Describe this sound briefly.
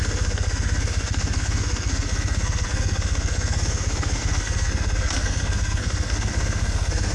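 Triumph Thruxton 900's air-cooled parallel-twin engine idling steadily with the bike at a standstill.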